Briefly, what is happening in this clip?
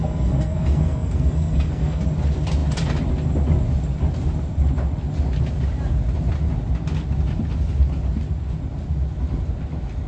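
A train running along the track: a steady low rumble with its wheels squealing on the rails.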